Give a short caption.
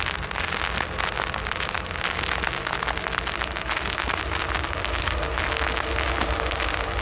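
Vinyl record surface noise on a portable record player: dense crackle and pops over a low rumble.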